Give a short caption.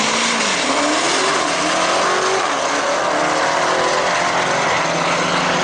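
A Dodge Charger Hellcat and a diesel Ford Super Duty pickup launching together and accelerating hard in a drag race, the engines loud from the first moment.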